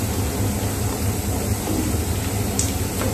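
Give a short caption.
Sliced chicken sausage frying in shallow oil in a nonstick pan, a steady sizzle over a low, even hum, the pieces browned and done.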